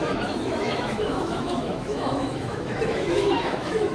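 Indistinct chatter of several people's voices, a steady background babble with no clear words.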